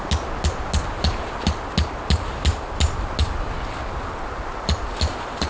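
A tent stake being hammered into the ground: quick, even strikes about three a second, a pause of about a second and a half, then a few more blows near the end.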